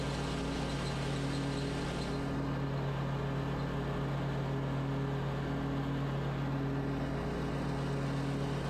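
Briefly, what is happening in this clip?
Stand-on lawn mower's engine running steadily under load while its blades cut grass, heard close up from the operator's platform as an even, unbroken drone.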